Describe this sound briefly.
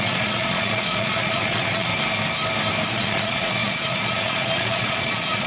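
Easy Up Power treadmill running at a steady walking pace: a steady motor-and-belt hum with several steady tones over it.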